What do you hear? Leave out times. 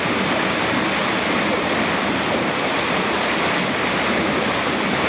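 Small motorboat under way: its engine running steadily, with water rushing along the hull and wind buffeting the microphone.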